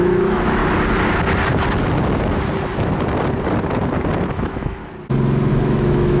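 Car engine droning steadily at highway cruising speed, heard from inside the car, under road and wind noise. The wind noise grows in the middle, then the sound cuts abruptly about five seconds in to another steady engine drone.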